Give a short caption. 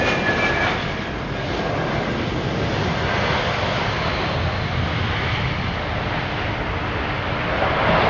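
Jet airliner on landing approach.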